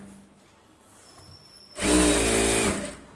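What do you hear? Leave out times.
Industrial single-needle sewing machine stitching in short runs.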